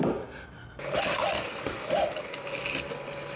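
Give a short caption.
Scattered light knocks and taps.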